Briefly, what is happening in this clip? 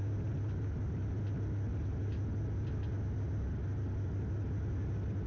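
Cabin noise of a turboprop airliner on approach to land: a steady low drone from the propellers over a constant rush of air, unchanging throughout.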